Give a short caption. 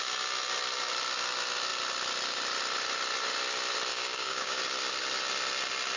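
DeWalt DCF845 cordless impact driver running steadily under load, hammering an 8-inch TimberLOK structural screw down into a wooden post. It starts a moment in and holds an even, unbroken pitch throughout.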